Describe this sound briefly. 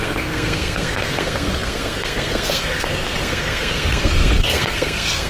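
Outdoor ambience: birds chirping over a steady background hiss.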